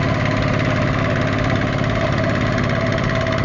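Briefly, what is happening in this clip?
Two-wheel walking tractor's single-cylinder diesel engine running hard under load, trying to drag a loaded rice trailer out of deep mud.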